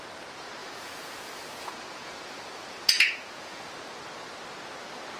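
A hand spray bottle spraying twice in quick succession about two and a half seconds in, over a steady background hiss.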